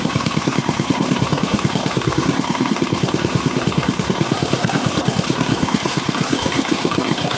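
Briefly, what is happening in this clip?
Single-cylinder diesel engine of a walking hand tractor running steadily under load while it ploughs a deep, muddy rice paddy, with a fast, even beat of firing strokes.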